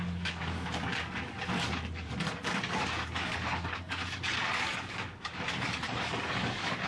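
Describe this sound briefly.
Irregular rustling and crackling of self-adhesive contact film and its paper backing being handled and peeled back while the film is laid on a countertop.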